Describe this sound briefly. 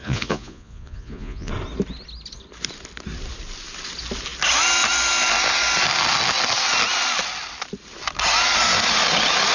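Makita MUC101D 18V cordless handheld pruning chainsaw cutting through branches in four runs.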